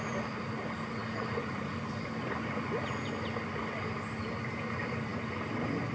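Steady background ambience: a constant low hum under an even noise, with a few faint high chirps.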